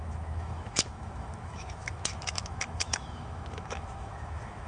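Plastic in-use cover plate clicking and tapping against a metal weatherproof switch box as it is fitted into place, with a single click and then a quick run of sharp clicks mid-way, over a steady low background hum.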